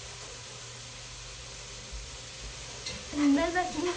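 Steady background hiss, with a voice speaking briefly about three seconds in.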